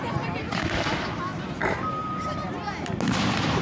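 Aerial fireworks going off: two sharp bangs, about a second in and just after three seconds, with a smaller pop in between.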